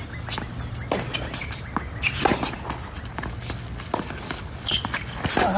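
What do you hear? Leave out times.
Tennis rally on a hard court.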